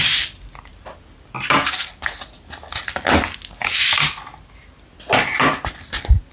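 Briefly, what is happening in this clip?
Small plastic zip-lock bags crinkling and being snipped open with scissors.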